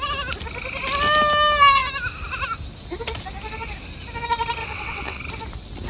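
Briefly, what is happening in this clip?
Goats bleating several times.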